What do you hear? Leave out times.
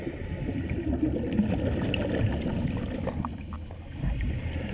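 Scuba regulator breathing heard underwater.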